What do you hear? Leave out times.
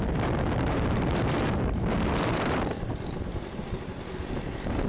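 Motor scooter engines running at road speed under heavy wind rush on the microphone. The engine note swells briefly a couple of times as the rider revs to lift the front wheel.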